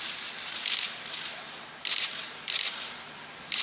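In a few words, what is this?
camera shutter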